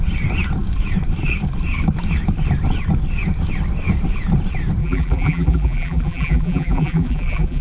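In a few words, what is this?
fishing reel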